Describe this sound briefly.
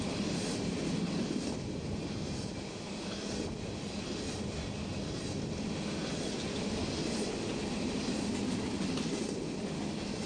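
Coal train hopper cars rolling past. Steel wheels clack over the rail joints in a steady repeating rhythm over a constant rumble.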